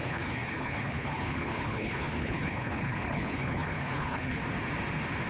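Jet engines of a taxiing Airbus A380 running at low power: a steady, even rush that does not change.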